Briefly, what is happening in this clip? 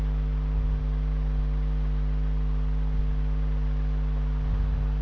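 A steady electrical hum with a low buzzing note and its overtones over a faint hiss, holding unchanged throughout.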